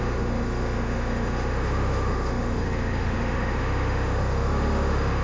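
BMW F 800 GS parallel-twin engine running steadily at low revs in first gear, its pitch wavering only slightly as the clutch is slipped at the biting point for walking-pace riding.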